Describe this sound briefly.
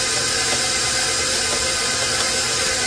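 A 6-quart, 575-watt bowl-lift stand mixer running steadily, its dough hook kneading flour and liquid into bread dough.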